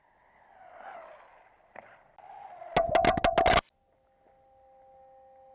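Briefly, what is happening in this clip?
Radio-controlled buggy on concrete.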